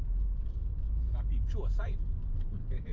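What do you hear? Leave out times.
Car driving, heard from inside the cabin: a steady low road and engine rumble.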